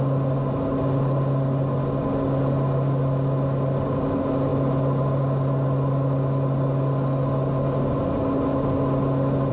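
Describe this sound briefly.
Cockpit drone of a LET L-410's twin turboprop engines and propellers in flight: a loud, steady hum.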